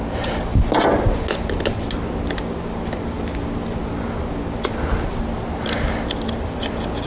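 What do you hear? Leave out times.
A few light knocks and clicks of a steel angle-iron bracket and a tape measure being handled against a steel bumper.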